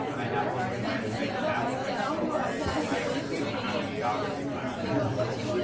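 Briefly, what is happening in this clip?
Many people talking at once in a large room: steady, overlapping crowd chatter with no single voice standing out.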